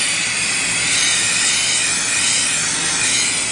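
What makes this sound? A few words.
spray can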